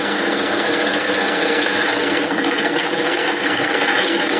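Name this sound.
drill press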